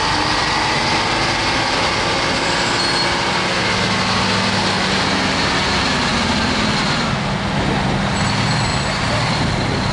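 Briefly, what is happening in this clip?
Heavy Detroit Diesel-powered trucks running as they pull away.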